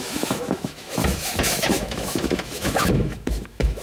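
Upholstered boat seat cushions being laid and pushed into place on the seat base: rustling and rubbing with soft thumps, and a few sharp knocks near the end.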